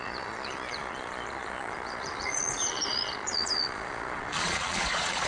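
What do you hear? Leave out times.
Small birds chirping over a low steady hiss.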